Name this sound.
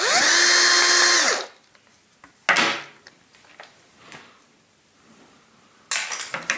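cordless drill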